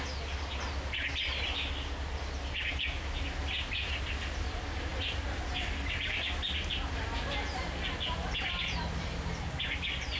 山豬溝, Hsiao Liouciou Island - In the woods and caves
Tourists, Sound of the waves, Birds singing, In the woods and caves
Zoom H2n MS +XY
Pingtung County, Taiwan, November 2014